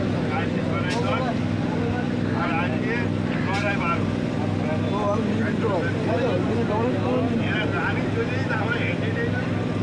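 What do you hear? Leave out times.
Electric suburban train's steady hum with a regular low pulsing as it slows, with three sharp clicks along the way. Passengers talk over it.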